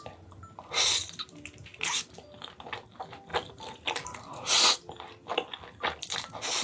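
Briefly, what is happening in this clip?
Close-miked eating of spicy instant fried noodles.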